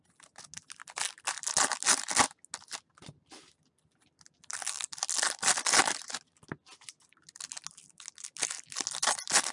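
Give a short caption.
Wrappers of 2019 Topps Series 2 baseball card packs being torn open and crinkled, one pack after another.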